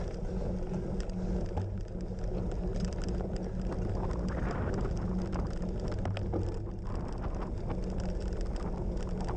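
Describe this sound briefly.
Steady rumble of a cyclocross bike ridden hard over rough off-road ground, with many small rattles and knocks.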